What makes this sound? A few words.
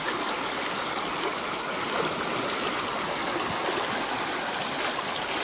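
river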